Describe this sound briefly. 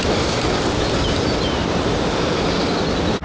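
Rooks cawing over wind noise on the microphone.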